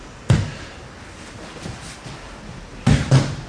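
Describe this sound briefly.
Aikido breakfalls on the mats.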